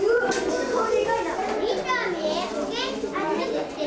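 Many children's voices chattering and calling out over one another, with several high-pitched voices rising and falling.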